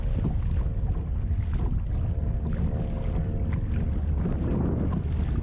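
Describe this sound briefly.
Wind buffeting the microphone over choppy sea water slapping and splashing against a kayak's bow as it moves through the waves.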